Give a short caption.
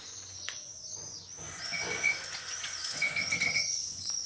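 Small birds chirp high and without pause.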